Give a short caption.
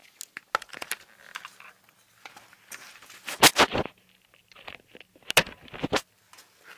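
Footsteps and scuffing on a gritty floor, with handling noise from a moving handheld camera.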